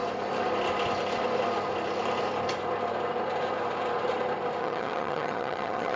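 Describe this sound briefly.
Benchtop drill press starting suddenly and running steadily, its bit boring into a small block of red angsana (sono kembang) wood with a steady motor tone under the rasp of cutting.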